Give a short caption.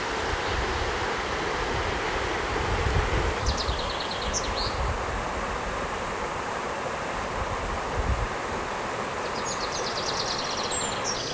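A river's flowing water rushing steadily, with birds chirping briefly now and then.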